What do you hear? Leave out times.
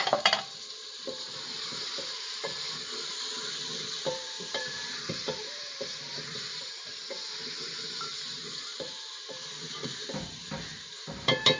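Metal ladle stirring and scraping chicken-and-potato curry in a metal pot over a wood fire.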